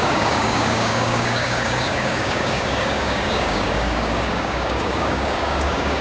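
Steady busy-street traffic noise from double-decker buses and trams running along the road, with a low engine hum underneath. A few faint, short high squeaks come about one to three seconds in.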